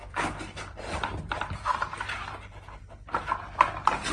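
Plastic dog treat puzzle clicking and rattling as an Alaskan Malamute noses and shifts its spinning layers to get at the treats, with the dog sniffing and panting. The clicks come irregularly and bunch up near the end.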